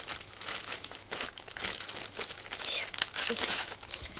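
Clear plastic packaging crinkling and rustling in the hands as a bag is opened and a party decoration set is pulled out, in a run of sharp, irregular crackles.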